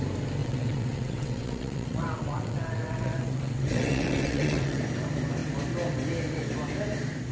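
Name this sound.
motorcycle engine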